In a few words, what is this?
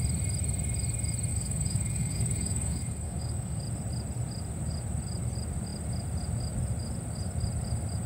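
insects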